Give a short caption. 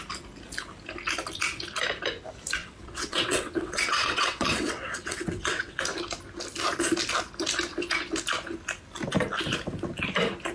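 Eating cooked sea snails: shells clicking and knocking as the meat is picked out with a thin stick, and chewing, in irregular bursts.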